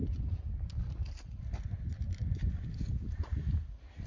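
Footsteps crunching and clattering on loose volcanic scree, irregular sharp crunches several times a second over a steady low rumble.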